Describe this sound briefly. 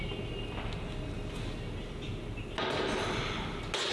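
A heavy bench press set: a loaded barbell knocking and clanking in the bench's rack hooks, with a few sharp metal knocks.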